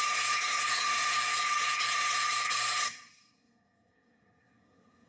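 Wall-mounted electric signal horn sounding one loud, steady blast for about three seconds, set off by the manual trigger of a programmable bell timer, then cutting off abruptly.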